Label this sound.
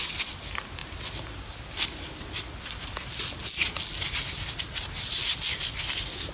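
handling noise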